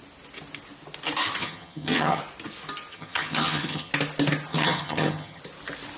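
Plastic cable ties being threaded and pulled through and around a pottery wheel's frame to hold on a plastic splash pan: several short scrapes and rubs of plastic, one drawn out a little longer just before the middle.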